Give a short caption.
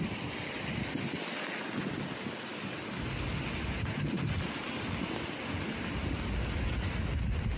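Rain falling hard on wet pavement in a windstorm.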